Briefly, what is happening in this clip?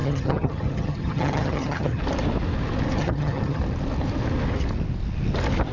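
Wind buffeting the action camera's microphone on a mountain bike ridden fast down a dirt trail, over the rumble of tyres on dirt, with frequent knocks and rattles from the bike jolting over bumps and jumps.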